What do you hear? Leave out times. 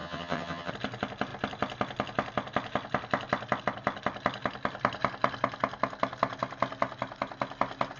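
Homemade candle-heated hot-air Stirling engine running, its flywheel turning a small generator.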